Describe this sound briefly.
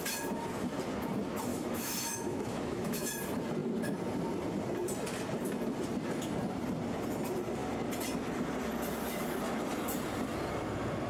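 A train on the move: a steady low drone.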